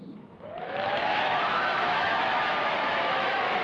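Studio audience applauding, with some laughter, swelling up about a second in and then holding steady.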